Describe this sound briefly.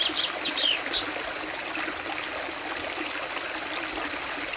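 Shallow stream trickling steadily over rocks.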